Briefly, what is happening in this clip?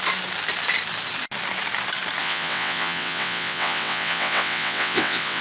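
Steady hissing background noise.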